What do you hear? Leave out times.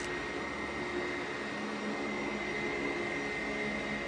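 Two Sanitaire upright vacuum cleaners running together while pushed over carpet: a steady motor drone with a high, even whine over it.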